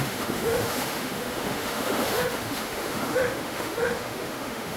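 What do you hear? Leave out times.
Shallow river rushing and gurgling over rocks and boulders, a steady wash of running water.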